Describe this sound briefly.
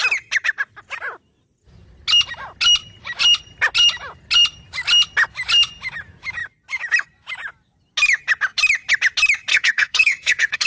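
Grey francolin calling.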